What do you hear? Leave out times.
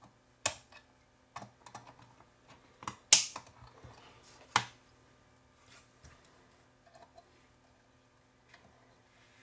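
Irregular sharp clicks, snips and knocks of hand work at a repair bench: side cutters clipping the pins of a broken switch, and tools and parts tapping on the amplifier's metal plate.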